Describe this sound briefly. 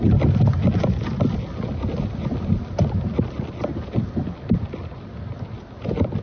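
Low rumble of wind and handling on a phone microphone.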